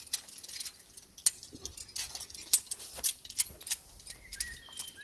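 Metal climbing carabiners and harness gear clinking: an uneven run of light metallic clicks.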